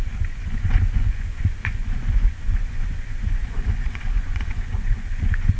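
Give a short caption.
Wind buffeting the microphone while a bicycle rolls fast down a rough gravel road, rumbling and jolting over the stones.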